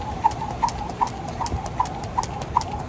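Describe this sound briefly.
A person skipping with a jump rope.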